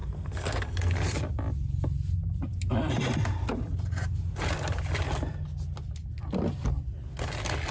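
Groceries being packed into a chest fridge: bags rustling and two knocks as items are set into its wire basket, over a steady low hum.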